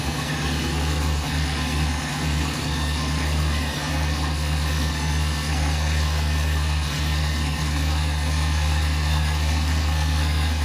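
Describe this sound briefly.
A 1976 Chevrolet K10's 350 small-block V8 idling.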